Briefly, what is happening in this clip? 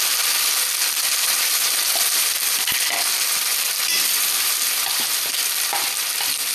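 Ground chutney paste going into hot oil and tempered spices in a metal kadai.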